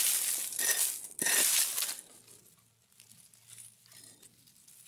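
Dry leaves and forest litter crunching and rustling as they are scraped aside, in a few quick strokes over about two seconds, then near quiet.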